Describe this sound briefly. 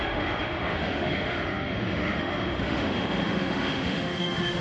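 Twin-engine narrow-body jet airliner at takeoff power climbing out and passing overhead.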